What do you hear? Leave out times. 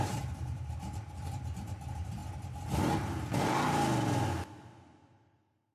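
Motocross bike engine revved hard several times, the pitch dropping away after each blip.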